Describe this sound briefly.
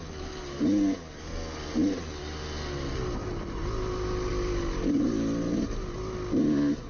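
Dirt bike engine being ridden, its pitch climbing and dropping again and again as the throttle is opened and closed.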